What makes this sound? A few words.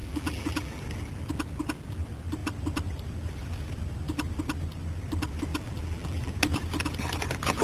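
rooster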